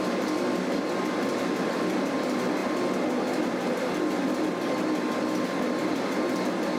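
Electric cogwheel train running along its rack railway, heard from inside the cab: a steady rumble of wheels and drive with a faint steady whine.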